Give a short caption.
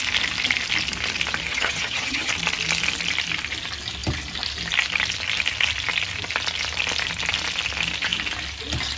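Chicken drumsticks frying in hot oil in a nonstick pan.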